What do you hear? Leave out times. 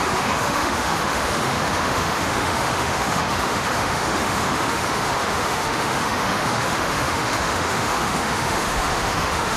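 Waterfall, water falling in a steady, even rush.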